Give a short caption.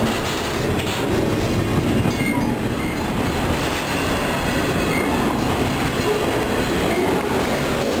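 Intermodal freight train of container and trailer cars rolling past at a grade crossing: steady rumble of the cars' wheels on the rails, with rhythmic clacking over the rail joints.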